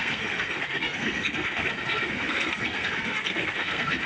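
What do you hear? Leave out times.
Open freight wagons of a coal train rolling past close by: a loud, steady clatter and rumble of wheels on the rails, with no breaks.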